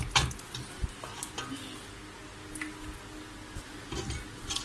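Scattered faint clicks and taps of a kitchen utensil against a cooking pot as boiled pork ribs are lifted out, several in the first second or so and a few more spread through the rest.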